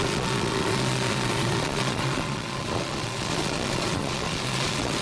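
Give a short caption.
Motorboat engine running steadily at speed while towing a tube, with wind buffeting the microphone and the rush of the churning wake.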